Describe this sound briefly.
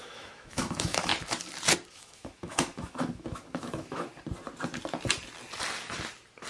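Plastic shrink-wrap being torn and peeled off a board game box, crinkling and crackling irregularly.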